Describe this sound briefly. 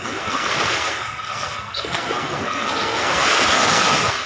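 Small sea waves breaking and washing up a pebbly shore.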